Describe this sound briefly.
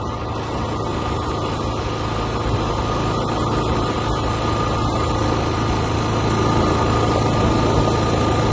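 Motorcycle engine running steadily while riding, with road and wind noise, growing gradually louder.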